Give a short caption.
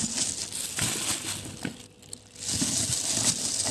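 A hand in a plastic glove pressing olives, carrot, pepper and celery down into a jar: crinkling plastic with the rustle and knock of the packed vegetables. It comes in scratchy bursts.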